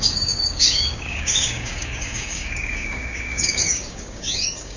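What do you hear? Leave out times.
Caged goldfinches of the large race (jilguero mayor) twittering with many quick, high chirps.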